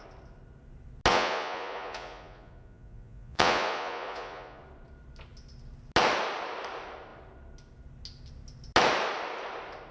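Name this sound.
gunshot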